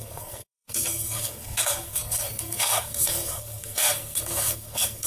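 Spoon stirring and scraping thick masala paste and desiccated coconut around a stainless steel pot in about seven uneven strokes, over a faint sizzle of the paste frying in oil.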